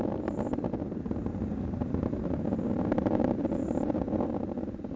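Falcon 9 first stage's nine Merlin engines heard from the ground as the rocket climbs away: a steady low rumble with a faint crackle through it.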